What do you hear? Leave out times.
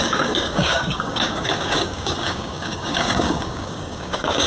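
A cassette tape's plastic case and folded paper inlay card being handled and unfolded: faint, intermittent rustling of paper with a few small plastic clicks.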